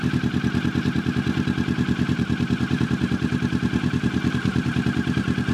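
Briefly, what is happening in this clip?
Kawasaki ER-6n's parallel-twin engine idling steadily through a Yoshimura slip-on exhaust, its tone shifting slightly a few times.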